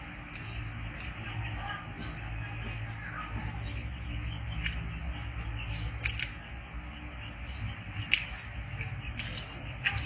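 Small bird chirping in the background, short rising notes every second or so, with a few sharp clicks and crinkles as a small plastic sachet is handled, the loudest click about three-quarters of the way through.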